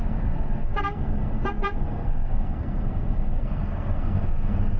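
Steady engine and road rumble inside a moving bus's cabin, with a vehicle horn giving three short toots: one about a second in, then a quick pair just after.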